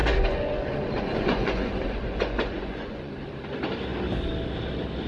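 Street tram passing close by on street-running track: a heavy low rumble that drops away about half a second in, then its wheels clacking over rail joints in quick pairs of clicks, twice, over a steady rolling noise.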